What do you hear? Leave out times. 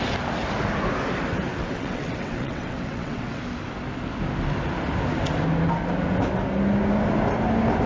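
Street traffic on a wet road, with car tyres hissing and electric trams passing.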